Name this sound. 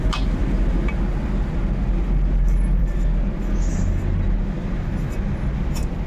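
rivnut tool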